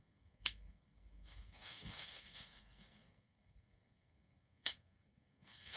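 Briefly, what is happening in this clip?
Hand scissors snipping mint stems, a few sharp clicks among bursts of rustling from the cut leaves and a plastic bag being handled.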